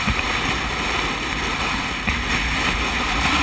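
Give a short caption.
Sport motorcycle cruising at a steady speed: wind rushing and buffeting over the camera microphone, with the engine's drone and tyre noise underneath.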